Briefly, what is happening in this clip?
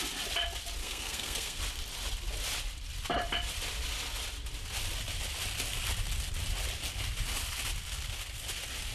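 Aluminium foil crinkling and rustling as it is unrolled and pressed and folded by hand around a banana-leaf-wrapped leg of lamb, a continuous run of small crackles.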